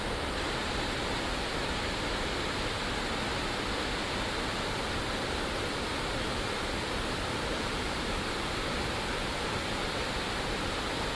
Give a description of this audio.
Facing streams and waterfalls, On the bank